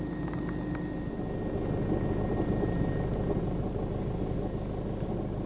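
Four-wheel-drive SUV engine working through deep snow on a climbing track: a steady low drone that grows louder about one and a half seconds in.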